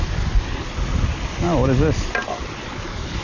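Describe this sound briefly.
Steady rushing of flowing creek water.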